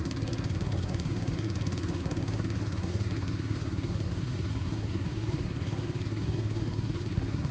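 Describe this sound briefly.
Motor of a small wooden riverboat running at a steady speed under way, an even unchanging drone.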